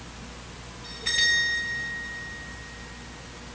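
A single strike of an altar bell, ringing clearly and fading away over about a second and a half, marking the elevation of the chalice at the consecration.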